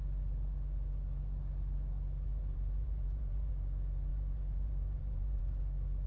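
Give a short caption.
Cab interior sound of a MAN TGX 470 truck driving steadily on a town street: the even low drone of its 12.4-litre straight-six diesel engine under light load, with road rumble.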